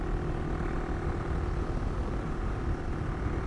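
AJP PR7 single-cylinder dual-sport motorcycle running steadily under way, with rushing riding noise.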